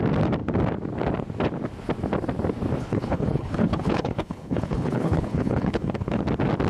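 Force 8 gale wind buffeting the microphone in uneven gusts, with sharp irregular blasts, over the rush of the rough sea on a ferry's open deck.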